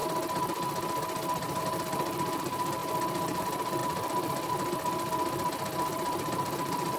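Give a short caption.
Computerized home embroidery machine stitching a design: a steady, rapid needle rattle with a steady whine over it.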